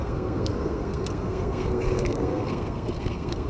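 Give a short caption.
Small scattered clicks and scrapes of hands handling a spinning rod, line and a freshly caught crappie, over a steady low background rumble.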